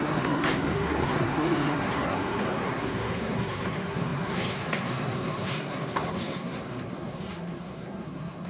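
Hyundai Luxen service elevator running, heard from inside the car: a steady hum and rumble, with a steady tone that stops about two and a half seconds in and a few light clicks.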